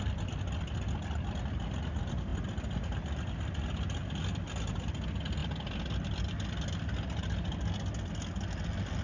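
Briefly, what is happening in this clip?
Motorboat engine running steadily, a low drone with wind and water noise over it.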